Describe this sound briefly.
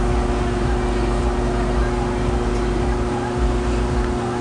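Steady mechanical hum of a small motor running, holding several fixed tones, with an irregular low rumble beneath it.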